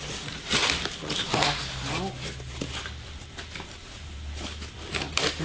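Cardboard boxes being handled: a small box lifted out of a larger shipping box, with repeated scraping, rubbing and light knocks of cardboard against cardboard.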